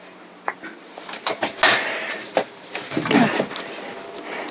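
Handling noise: a run of sharp knocks and clicks, the loudest about one and a half seconds in, followed by scuffing and rustling, from the phone being handled and moved and small die-cast toy cars knocking against a shelf.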